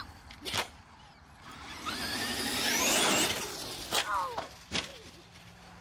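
Electric RC truck's motor whining higher and higher as it speeds up, loudest about three seconds in. Sharp clacks of the truck hitting the concrete come about half a second in and twice more after the whine, as it lands from a jump.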